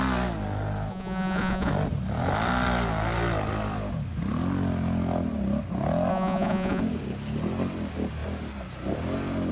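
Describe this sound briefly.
Off-road vehicle's engine revving hard in repeated surges.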